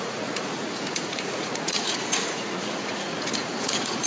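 Coins going one after another into a vending machine's coin slot, making about six sharp metallic clicks over a few seconds, over a steady background noise.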